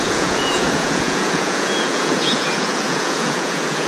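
River water flowing steadily over the shallows, a constant rushing, with a few faint short high chirps.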